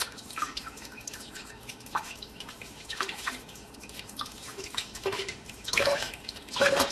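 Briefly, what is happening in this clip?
Kitchen tap running into a pot while hands rinse and rub raw chicken pieces under the stream, with irregular splashes and water handling.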